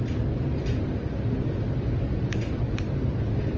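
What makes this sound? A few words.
remote control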